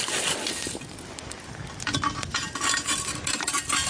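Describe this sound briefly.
Lumps of charcoal clinking and clattering against the metal of a cast-iron Dutch oven and pan as coals are moved, in repeated short bursts with a faint metallic ring.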